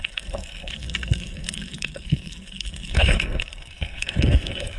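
Underwater sound through a dive camera's housing: a constant crackle of sharp clicks over a hiss, with muffled thumps and water movement. A louder rush of water comes about three seconds in, and more low surges follow near the end.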